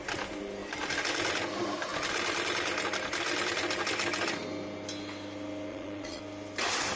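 Golden Wheel CS-243 heavy-duty single-needle sewing machine stitching leather: a fast, even rattle of stitches for about four seconds, a pause with a steady hum, then it starts stitching again near the end.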